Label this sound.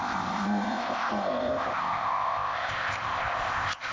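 drifting car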